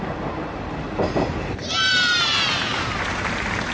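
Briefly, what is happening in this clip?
Regional passenger train rolling past: its wheels click over rail joints, often in close pairs.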